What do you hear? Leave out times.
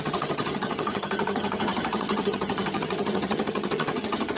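JACK JK-T1906 pattern tacker's motors driving the clamp frame through a trace of a newly programmed pattern without stitching.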